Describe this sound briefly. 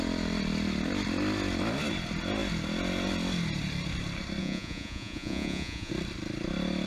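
250cc dirt bike engine revving up and down as the bike is ridden hard over rough off-road trail, with rattling and clattering from the bike.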